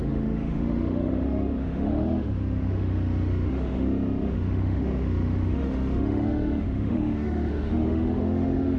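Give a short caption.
Adventure motorcycle engine running under way on a gravel road, its pitch rising and falling repeatedly with throttle and gear changes, over steady road and wind noise.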